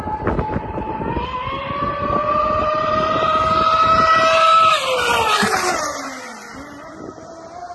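Electric RC speedboat's LMT 3060/6 brushless motor running at full speed on a 14S pack, a high whine that climbs in pitch as the boat closes in. It is loudest about four seconds in, then drops sharply in pitch and fades as the boat passes and runs away.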